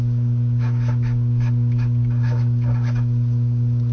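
Marker tip writing on paper: two short spells of faint scratchy strokes, about half a second in and again about two seconds in, over a steady electrical hum.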